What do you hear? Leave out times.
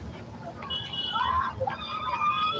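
People's voices out in the street.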